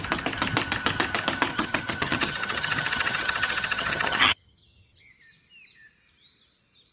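A fast, even patter of sneaker footfalls on hard ground, about ten a second, from a quick-feet running drill; it cuts off suddenly about four and a half seconds in. Faint bird chirps follow.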